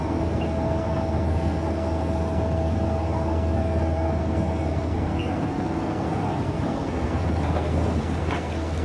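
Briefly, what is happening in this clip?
Steady low drone of a fishing vessel's engines and deck machinery.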